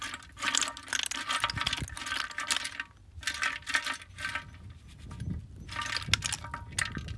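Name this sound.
snail shells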